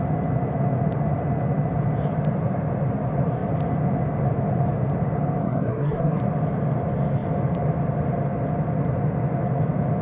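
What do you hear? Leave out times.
Diesel locomotive engine running steadily, with an even drone and a thin steady whine above it.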